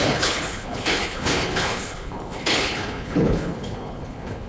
berlin, ohlauer str., waschsalon - laundry ambience
Berlin Ohlauer Str, Wachsalon / laundry morning ambience, technicians testing cash machine
(Zoom H2)